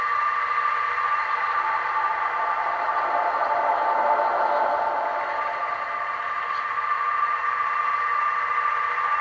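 Homemade cassette tape loop playing on a portable cassette player: a steady drone of held tones, thin and without bass, swelling a little about halfway through.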